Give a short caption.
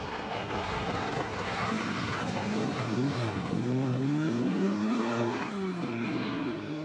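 Rally car engine revving hard on a loose gravel stage, with a rush of tyre and stone noise as it passes close.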